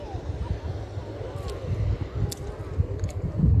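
Wind buffeting a phone microphone in uneven low gusts, strongest just before the end. Faint distant voices and a few small clicks sit beneath it.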